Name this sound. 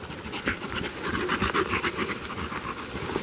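dog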